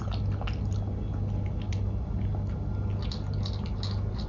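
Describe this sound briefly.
Maltipoo puppy eating minced meat from a bowl: close, steady chewing with many small clicks. A steady low hum runs underneath.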